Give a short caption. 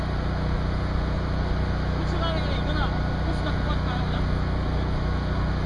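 Tracked underwater cleaning robot's motors running with a steady low hum as it crawls out of the shallows onto the sand.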